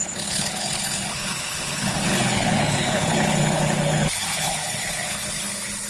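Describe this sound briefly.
Cordless drill in a drill-press stand boring through thin steel square tubing, its motor whining up to speed at each start and running under load in several stretches with short breaks between holes.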